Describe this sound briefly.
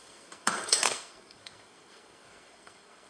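Small hard clicks and clinks of a two-stroke carburetor's choke being fitted and worked by hand, with metal parts knocking against each other. The clicks come scattered and irregular.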